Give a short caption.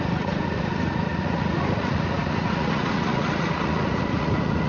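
Hero Splendor XTEC motorcycle's small single-cylinder engine running at a steady low speed while riding, with wind and road noise.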